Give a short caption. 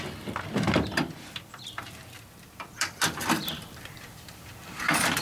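Metal chains rattling and clinking as a wooden porch swing is let down on them, with knocks of the swing's wood.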